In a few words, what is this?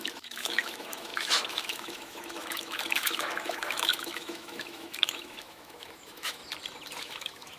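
pouring water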